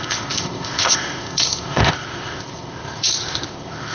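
Light metallic clicks and jingles of an HK 33/93 magazine's follower and coil springs being pried and slid free with a bayonet tip: a handful of separate clicks, the loudest about two seconds in.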